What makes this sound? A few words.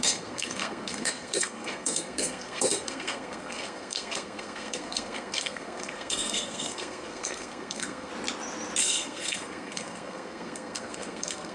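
cutlery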